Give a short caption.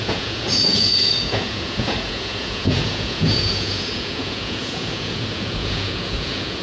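Indian Railways passenger coach heard from inside while running: a steady rumble of wheels on rail.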